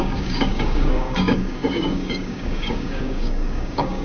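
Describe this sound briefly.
A new brake disc being seated on a car's wheel hub and the brake caliper handled: a handful of sharp metallic clicks and knocks at uneven intervals, over a steady low hum.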